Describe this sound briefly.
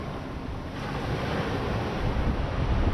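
Ocean surf washing onto the shore, with wind buffeting the microphone in low rumbling gusts.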